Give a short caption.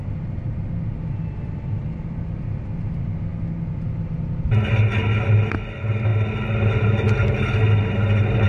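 Tractor with a PTO-driven WeedZapper generator running through a weedy soybean field.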